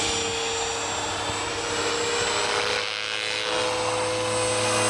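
Acro480 RC helicopter flying at a distance: a steady hum and whine from its rotors and motor, with a brief swell of rushing noise about three seconds in.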